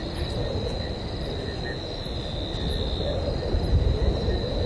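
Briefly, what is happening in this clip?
Night insects, crickets among them, trilling steadily at a high pitch.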